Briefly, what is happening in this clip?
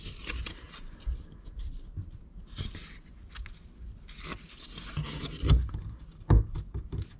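Laser-cut plywood model-kit parts being handled and fitted together by hand: intermittent dry scraping and rubbing of wood on wood, with a few sharp clicks.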